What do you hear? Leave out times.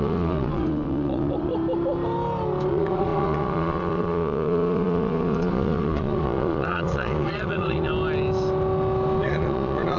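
Lexus LFA's 4.8-litre V10 heard from inside the cabin, pulling through the gears. Its pitch climbs under throttle and drops back sharply at a few upshifts, with steadier cruising between.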